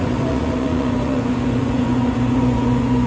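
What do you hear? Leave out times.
Heavy road-construction machinery running loudly at a cold-milling job.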